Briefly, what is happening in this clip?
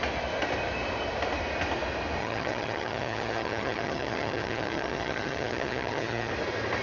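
Freight train of tank cars rolling steadily past, steel wheels clacking over the rail joints in a continuous run of clicks over a rumble.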